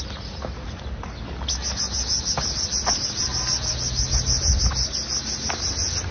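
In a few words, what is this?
insect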